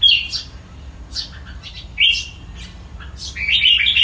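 Red-whiskered bulbuls calling: four short chirping phrases about a second apart, the last one longer.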